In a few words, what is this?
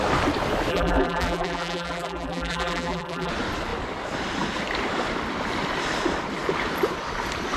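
river water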